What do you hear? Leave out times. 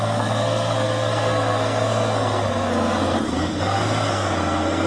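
Praga V3S 6x6 trial truck's diesel engine running steadily.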